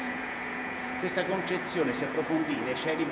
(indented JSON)
{
  "title": "MAMbo, Take The Cage Train, Carlo Infante ricorda l'edizione del 1978. Bologna 31 Maggio 2008",
  "latitude": "44.50",
  "longitude": "11.34",
  "altitude": "51",
  "timezone": "GMT+1"
}